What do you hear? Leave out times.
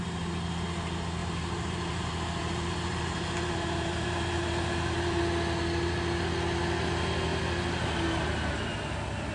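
Heavy diesel earthmoving machinery running steadily.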